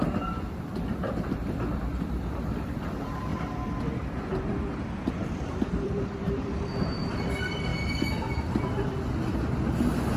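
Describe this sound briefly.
Train coaches rolling past with a steady rumble of wheels on rail.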